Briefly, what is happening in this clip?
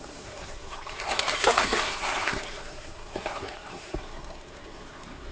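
Water splashing in several bursts as a hooked smallmouth bass thrashes at the surface beside the boat.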